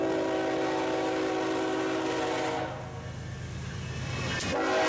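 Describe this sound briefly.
BNSF diesel freight locomotive's multi-chime air horn sounding: a long blast, a short one and another long one, the grade-crossing signal.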